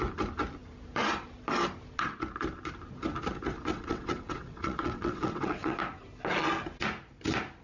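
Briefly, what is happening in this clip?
Kitchen knife chopping onion and yellow capsicum on a plastic cutting board.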